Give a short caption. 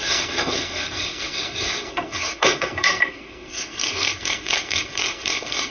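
Hand wire brush scrubbing the bead seat of a steel truck wheel rim in quick back-and-forth strokes, cleaning it before a tire is mounted.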